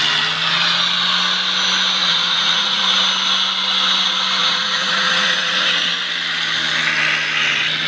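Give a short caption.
Electric angle grinder with a sanding disc running against a wooden plank, a loud steady motor whine that dips and recovers in pitch as the disc is pressed into the wood.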